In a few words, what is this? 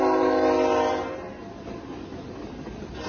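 train horn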